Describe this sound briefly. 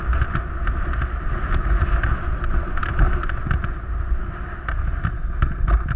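Wind buffeting the microphone of a camera carried down a ski slope, over the steady hiss of skis sliding and scraping on packed snow.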